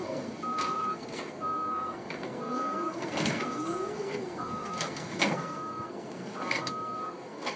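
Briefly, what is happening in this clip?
Electric stand-up forklift manoeuvring.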